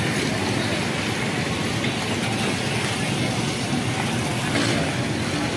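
Steady low rumble of street traffic, with a motor vehicle's engine running close by.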